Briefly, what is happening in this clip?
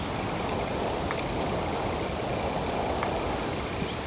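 Outdoor ambience of horses in a grass paddock: a steady rushing background noise as the horses move about.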